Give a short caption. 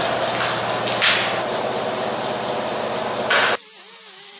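Forklift engine running steadily as the forklift lifts and carries a steel tank, with two brief louder noises in the later part.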